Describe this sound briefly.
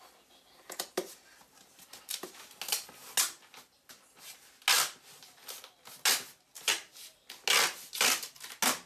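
Brown duct tape being pulled off the roll and pressed down to seal a cardboard box.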